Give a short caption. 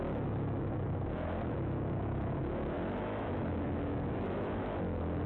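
ATV engine running loud close by as the quad rides a bumpy dirt trail. Its pitch rises and falls with the throttle.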